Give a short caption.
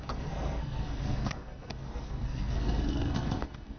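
Paintball markers firing: single sharp pops at irregular intervals.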